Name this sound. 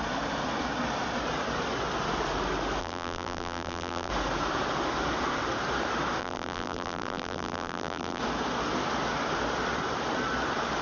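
stream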